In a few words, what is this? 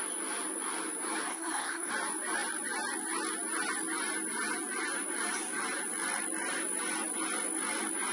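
packing machine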